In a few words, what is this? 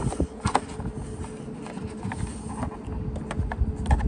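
trim tool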